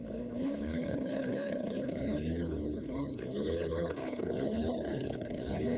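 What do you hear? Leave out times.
RC aerobatic plane's engine and propeller running hard to hold the plane hovering nose-up in a prop hang.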